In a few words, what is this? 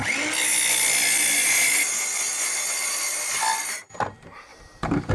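circular saw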